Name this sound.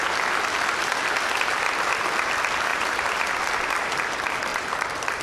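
audience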